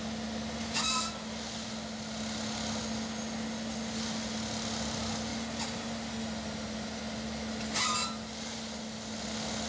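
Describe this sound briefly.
Plasser & Theurer Unimat 08-4x4/4S track tamping machine running with a steady engine drone and a strong low hum.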